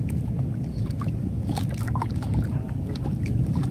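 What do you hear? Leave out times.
Waterside outdoor ambience.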